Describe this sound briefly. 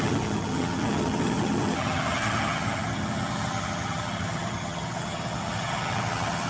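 Case Quadtrac tractor's diesel engine running steadily under heavy draught, pulling a deep-working tine cultivator and press through the soil.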